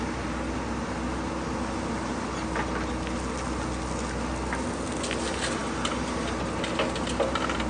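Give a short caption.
JCB 3DX backhoe loader's diesel engine running steadily under load as the backhoe digs and loads, with several sharp knocks and clatters of stone and gravel against the steel bucket and the tipper's body.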